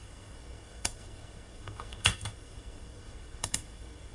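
Sharp clicks of computer input, keys or mouse buttons, at a desk: about five separate clicks over four seconds, two of them quick pairs, over a faint steady low hum.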